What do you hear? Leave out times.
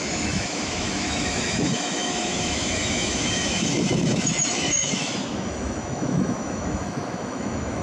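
FS E656 electric locomotive rolling slowly past, its motors and cooling blowers giving a steady whine over the low rumble and knocks of the wheels on the track.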